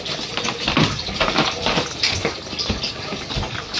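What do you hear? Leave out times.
Handling noise from the recording phone being carried and covered: irregular taps, knocks and rubbing on the microphone.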